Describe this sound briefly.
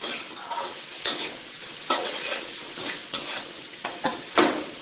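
Metal spatula scraping and clacking against a wok as shrimp are tossed and stir-fried, with a continuous sizzle of hot oil under the repeated irregular strokes.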